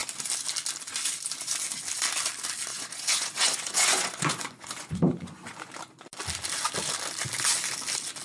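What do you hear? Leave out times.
Foil wrappers of Topps Series 1 jumbo baseball card packs crinkling and tearing as the packs are ripped open, with three knocks of cards or packs set down on the table.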